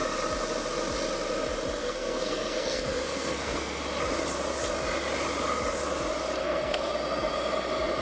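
Large JOST Big Boy orbital sander running steadily, its 220-grit paper rubbing over a mineral solid-surface panel. The higher rasping thins out about six and a half seconds in.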